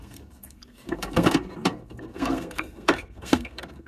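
Irregular clicks, knocks and scrapes of a graphics card being worked loose from its motherboard slot and plastic retention clip inside a steel PC case. They start about a second in and go on until near the end.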